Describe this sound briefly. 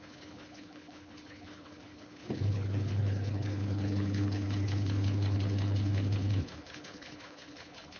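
Small electric fans with lopsided blades spinning and wobbling.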